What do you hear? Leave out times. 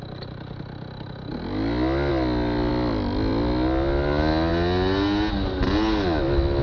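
1992 Aprilia Classic 50 moped's 50 cc two-stroke engine ticking over at a standstill.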